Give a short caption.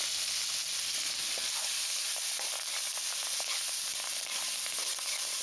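Chopped onion, garlic, scallion and hot pepper frying in hot oil with curry powder and masala: a steady sizzling hiss that starts abruptly as they go into the pan, dotted with small pops and stirring.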